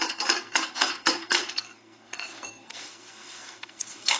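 Metal tools and engine parts clinking and knocking together as a piston and connecting-rod cap are taken out of a Mercedes M110 engine: about a dozen sharp clanks in quick succession in the first two seconds, a brief metallic ringing in the middle, then another clank near the end.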